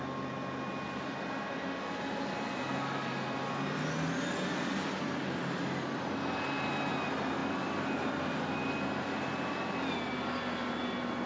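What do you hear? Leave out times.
Liebherr R 984C hydraulic excavator's diesel engine and hydraulics running under load as it digs and swings a full bucket toward a dump truck. A steady low engine hum, with whining tones that shift in pitch.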